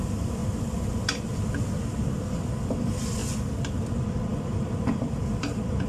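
Wooden spatula stirring cauliflower florets in a stainless steel wok: a sharp tap about a second in, a short hiss of sizzling about three seconds in, and a few light clicks of the spatula against the pan after that, over a steady low hum.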